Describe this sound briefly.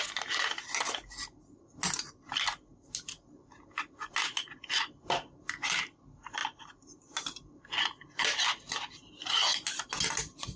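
Hard plastic toy kitchen pieces (play food, a toy spatula, a lunchbox tray) clicking and clattering against each other and the plastic case as they are handled, in irregular bursts after a short quiet opening.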